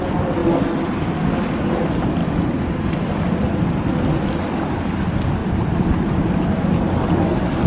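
Airbus A321 airliner's jet engines on approach, a steady low rumble without breaks.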